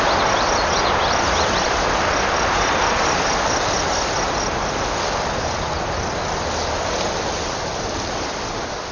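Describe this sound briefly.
Outdoor ambience.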